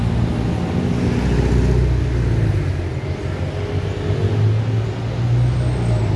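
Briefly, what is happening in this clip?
Urban road traffic: car and vehicle engines running past in a steady low rumble that swells and fades as vehicles go by.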